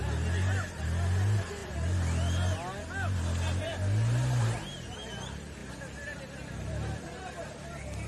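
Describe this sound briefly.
Floodwater rushing over a road, with a crowd's voices calling out in the distance.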